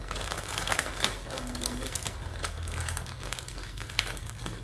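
Clear plastic bag crinkling and rustling in irregular crackles as kittens move inside it and push at it from outside.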